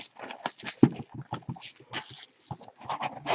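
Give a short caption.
Shrink-wrapped cardboard trading-card box being cut open and unwrapped by hand.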